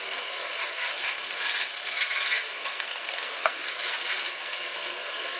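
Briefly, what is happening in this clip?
Steady hiss with frequent sharp clicks and taps as steel pieces are tack-welded and handled on a stainless steel table frame.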